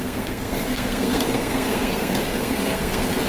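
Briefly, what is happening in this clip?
00 gauge model freight train, a WD Austerity steam locomotive and its vans, running along the track: a steady rolling rattle of small wheels on rails.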